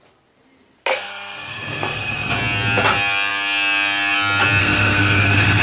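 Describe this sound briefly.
A few small clicks as the plug goes into the socket.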